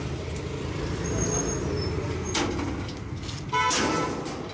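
Street traffic with a steady engine rumble, a sharp knock about two and a half seconds in, and a short vehicle horn toot near four seconds, sounding again briefly at the end.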